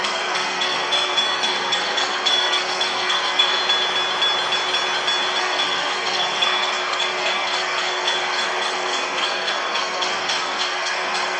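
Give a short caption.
Level crossing warning bells ringing in a steady repeating pattern over a steady rushing noise, signalling a train approaching the crossing.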